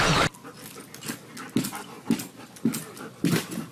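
Rushing creek water that cuts off abruptly about half a second in. Short, soft sounds follow, roughly twice a second.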